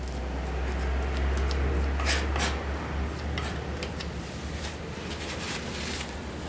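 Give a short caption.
Metal palette knife scraping and tapping on a paper palette as it mixes acrylic paint into a creamy medium: a string of short scrapes and clicks.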